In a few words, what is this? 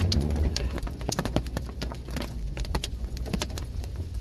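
hail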